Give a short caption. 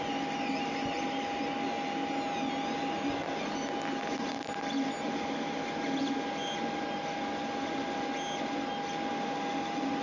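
Creality CR-X dual-extruder 3D printer running mid-print: a steady whine of its stepper motors and fans with faint scattered clicks.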